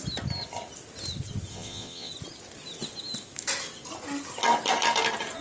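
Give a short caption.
Birds chirping faintly with scattered knocks.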